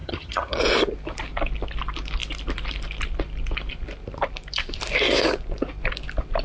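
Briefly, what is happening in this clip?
Close-miked eating of soft, fatty braised pork belly: many small wet mouth clicks.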